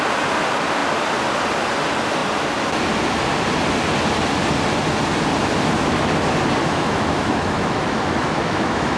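Steady ocean surf: breaking waves and whitewater making an even, unbroken hiss.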